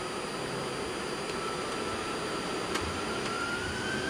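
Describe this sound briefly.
Airbus A330-300 jet engines spooling up to takeoff thrust, heard from the cockpit during the takeoff roll. A steady rush grows gradually louder.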